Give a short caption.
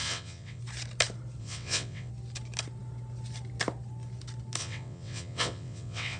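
A tarot deck being shuffled by hand: cards slapping and sliding together in short, irregular clicks, over a steady low hum.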